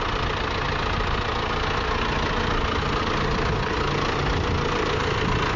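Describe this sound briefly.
John Deere 6140M tractor's diesel engine idling steadily, heard from outside the cab.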